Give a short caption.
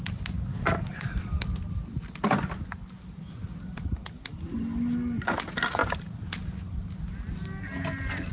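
Scrap wooden boards clattering and knocking as they are tossed onto a burning pile, with crackling from the fire and a steady low rumble of wind on the microphone.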